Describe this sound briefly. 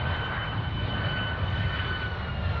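Boeing 757-200's twin Rolls-Royce RB211 turbofans on a low landing approach.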